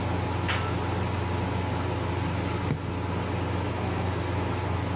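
Steady low machine hum with a hiss, and one sharp click about three seconds in.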